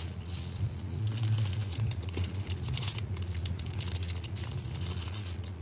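Clear plastic packaging of squishy toys crinkling and crackling in irregular bursts as the packs are handled, over a steady low hum.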